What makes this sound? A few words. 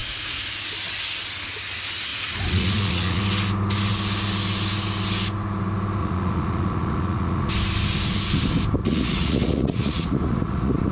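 spray gun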